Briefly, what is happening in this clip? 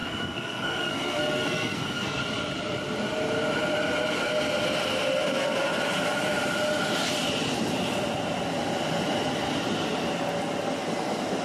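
Class 730 Aventra electric multiple unit moving past along the platform, gathering speed: a rising electric traction whine over steady high-pitched tones and wheel-on-rail noise.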